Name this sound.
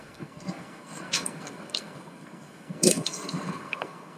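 fishing tackle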